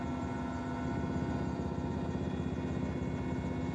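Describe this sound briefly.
Helicopter in flight, heard from inside the cabin: engine and rotor running at a steady pitch as one unbroken drone, with a constant low hum.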